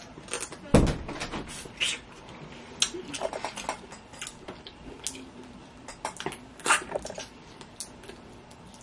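Steamed blue crab being picked apart by hand and eaten: a string of short sharp clicks and snaps of shell and mouth sounds, with a dull thump about half a second in.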